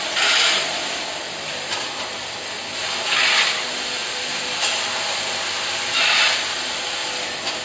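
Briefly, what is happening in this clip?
Screw packaging machine running.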